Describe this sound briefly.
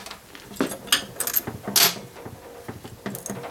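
Small steel engine parts clinking against each other and on a steel workbench as they are handled by hand during assembly of a Harley knucklehead crankcase.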